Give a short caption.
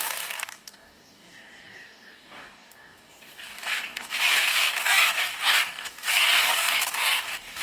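Freshwater snails poured into a stainless steel bowl, their shells clattering against the metal. After a short lull, a dense rattling and clicking of shells goes on as hands stir and sort them in the bowl.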